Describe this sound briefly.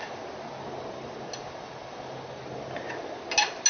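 Light metallic clicks of an Allen wrench and a combination wrench working a 6.7 Cummins rocker arm's valve lash adjusting screw and jam nut.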